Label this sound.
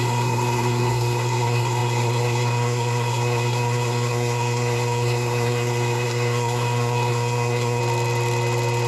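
lathe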